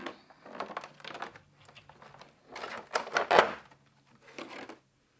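Clear plastic blister packaging crinkling and clicking as a figurine and its parts are handled and taken out of it, in irregular bursts, loudest about three and a half seconds in; it stops about a second before the end.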